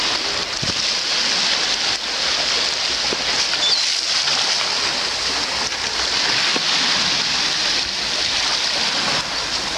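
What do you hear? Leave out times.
Small sea waves lapping and splashing against a stone embankment, with a continuous wash of water and foam. Wind rumbles on the microphone at times.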